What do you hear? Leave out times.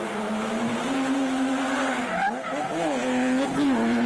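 Sports car drifting on tarmac: the engine is held at high revs with several quick dips and rises in pitch, over tyre squeal.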